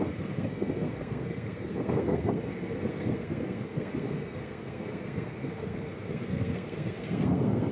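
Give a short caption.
Passenger train coach running along the track, heard at an open coach window, with its wheels clattering over the rails.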